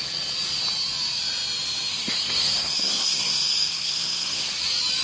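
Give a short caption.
Small quadcopter drone's motors and propellers whining at a high pitch.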